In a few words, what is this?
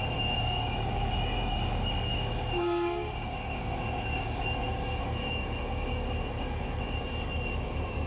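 diesel locomotive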